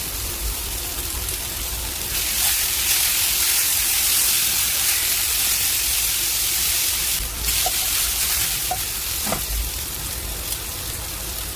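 Cubed potatoes sizzling as they fry in a nonstick frying pan, the sizzle growing louder about two seconds in. A wooden spatula stirs them, with a few light knocks against the pan.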